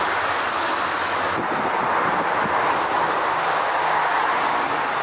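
The four jet engines of an Emirates Airbus A380 running during the landing roll on the runway, a steady loud rush, with wind buffeting the microphone. The high hiss drops off suddenly about one and a half seconds in.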